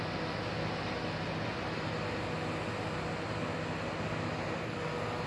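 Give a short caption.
Hitachi Zaxis 350 high-reach demolition excavator's diesel engine and hydraulics running steadily: a low drone with a steady whine over it and a few faint knocks.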